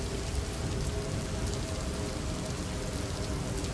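Steady rain falling on a surface.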